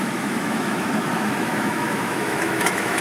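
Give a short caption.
Steady din of a busy night hawker-stall street, a dense mix of stall and street noise with no clear voice on top, broken by a handful of short sharp clacks.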